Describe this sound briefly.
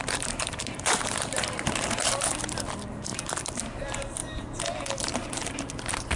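Plastic and foil wrapping of a baseball card box being torn open and crinkled by hand: a dense, irregular run of crackles and rustles.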